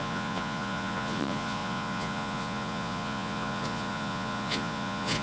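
Steady machine hum from the Up Mini 2 3D printer, with a few light clicks and taps as its print bed plate is slid out and handled.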